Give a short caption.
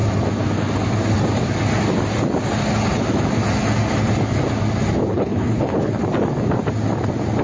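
Steady road and engine drone of a car cruising on a highway, heard from inside the car.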